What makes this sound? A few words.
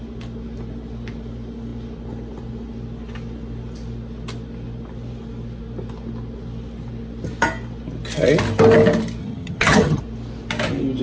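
water tap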